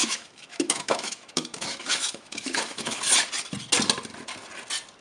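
Styrofoam packing slabs being pulled out of a cardboard box, squeaking and scraping against each other and the cardboard in a run of irregular, scratchy bursts.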